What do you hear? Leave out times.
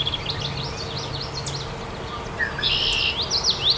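Songbirds singing.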